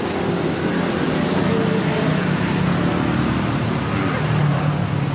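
Steady street traffic noise with faint voices in the background.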